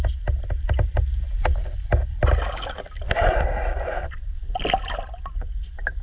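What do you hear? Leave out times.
Water heard through a GoPro's waterproof housing held underwater: a steady low rumble with irregular swells of sloshing and scattered clicks and knocks on the housing.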